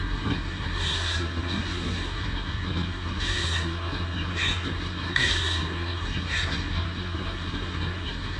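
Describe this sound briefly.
Posch SmartCut 700 firewood saw-splitter running with a steady low hum, with irregular sharp knocks and clatter of logs being fed, cut and split.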